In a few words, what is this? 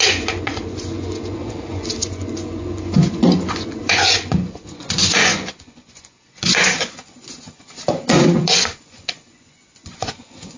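kitchen knife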